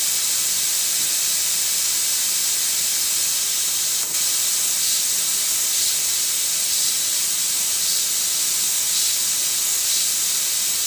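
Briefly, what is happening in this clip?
Steady high hiss of gas jetting from a laser drilling head's nozzle onto a thin stainless steel tube.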